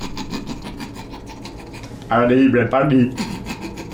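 A fast, even rasping rattle of several strokes a second, with a man's wordless vocal sound about a second long a little past halfway.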